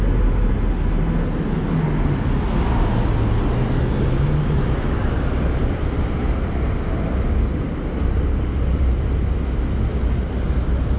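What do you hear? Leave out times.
Car driving on city streets: a steady low rumble of engine and tyres on the road.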